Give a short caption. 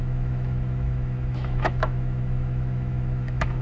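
A loud, steady low hum with several steady tones above it, like an electrical or machine drone, broken by a few sharp clicks.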